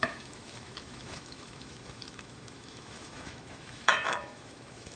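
A metal spoon clinking against a skillet and serving bowl as caramelized venison is dished up. There is a light click just after the start and a sharper clink with a short ring about four seconds in, over a faint steady hiss.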